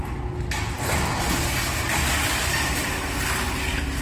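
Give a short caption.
A motor vehicle's engine running steadily.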